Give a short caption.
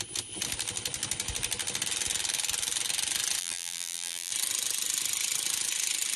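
Milwaukee Fuel cordless impact wrench hammering on the pinion nut of a rear differential, the pinion yoke held with a pipe wrench. A few short trigger pulls come first.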